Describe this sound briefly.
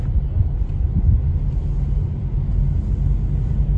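A steady low rumble of engine and tyres inside a car's cabin while driving slowly.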